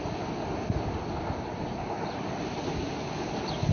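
Steady wind buffeting the microphone, with one brief low thump about a second in.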